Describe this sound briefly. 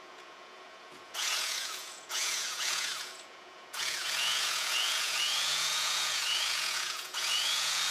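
Electric carving knife switched on in two short bursts.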